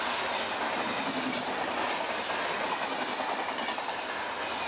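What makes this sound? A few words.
train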